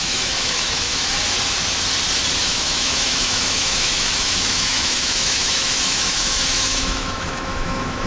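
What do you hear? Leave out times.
D51 498, a 2-8-2 steam locomotive, starting away.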